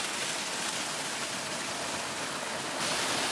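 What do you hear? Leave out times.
Water from an electric tube well pouring out of its outlet pipe in a thick stream into a concrete tank.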